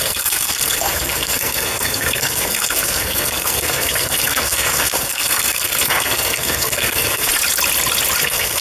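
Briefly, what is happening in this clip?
Valley stream water flowing steadily, a continuous babble of running water with small splashy ticks throughout.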